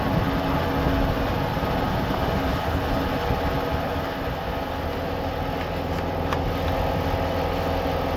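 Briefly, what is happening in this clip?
A motor running steadily with a constant hum.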